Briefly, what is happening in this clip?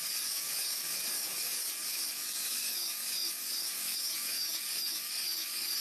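Angle grinder with a sanding disc on a rubber backing pad sanding a wooden knife handle.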